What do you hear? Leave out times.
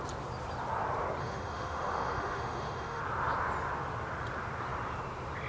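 Wild birds calling.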